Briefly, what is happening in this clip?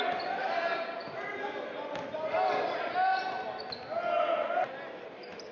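Basketball game in a reverberant gymnasium: players and spectators calling and shouting, with a basketball bouncing on the hardwood floor.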